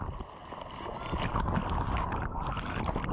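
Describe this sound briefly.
Rushing, gurgling river water close to the microphone, dropping out sharply for a moment several times.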